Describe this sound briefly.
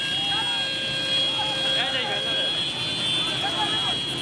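Many small motorcycles running together over men's shouting voices.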